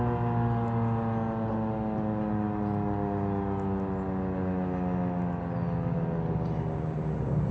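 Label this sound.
warning siren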